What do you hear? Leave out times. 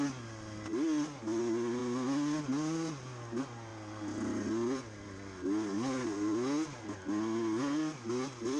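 Small two-stroke KTM dirt bike engine ticking over.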